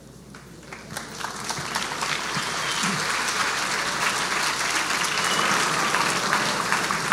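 Large audience applauding, beginning as scattered claps about half a second in and building gradually into steady clapping.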